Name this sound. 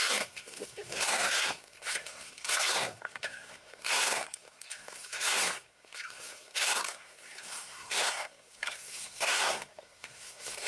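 woodworking tool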